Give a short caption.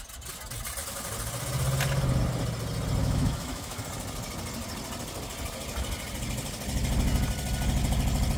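GMC feed truck's engine starting and settling into a steady run.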